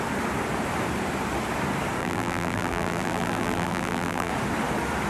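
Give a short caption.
Steady rushing noise, like rain or running water.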